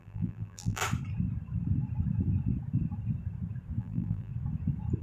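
Two short hissing swishes, one near the start and another about a second later, over a constant low rumbling handling noise. The noise is consistent with hands and hair moving close to the microphone.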